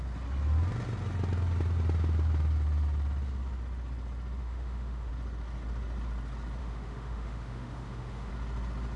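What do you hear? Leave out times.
Motorcycle engine heard from on board.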